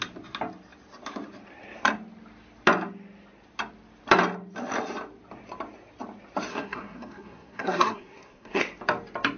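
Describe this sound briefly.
Handling noise from fitting the blade guard on a Güde GADH 200 planer-thicknesser's jointer table: a string of sharp clicks, knocks and rattles of plastic and metal parts as the guard and its clamp are pushed, turned and locked by hand.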